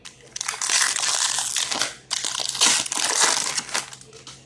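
Hockey card pack wrapper being torn open and crinkled by hand: two long stretches of crackling, the first starting about half a second in and the second, after a short break, stopping about a second before the end.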